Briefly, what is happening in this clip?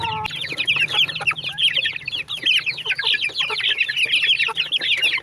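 A crowded flock of chickens, hens and young birds, clucking and peeping.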